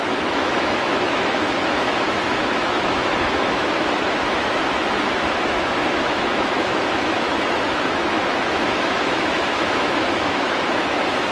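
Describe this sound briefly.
Whitewater rapids of a river wave rushing steadily, an unbroken roar of breaking water.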